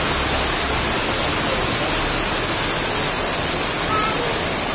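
Heavy rain falling in a steady, even downpour hiss.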